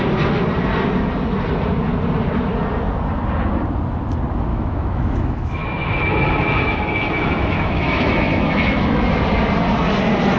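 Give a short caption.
Jet airliner engines passing near the airport: a loud, steady rumble with a high whine that slowly falls in pitch.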